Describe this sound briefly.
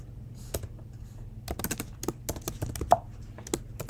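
Keystrokes on a computer keyboard: short bursts of typing with pauses between them, over a faint low hum.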